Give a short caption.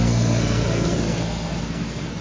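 Low, steady hum of a motor vehicle's engine going past.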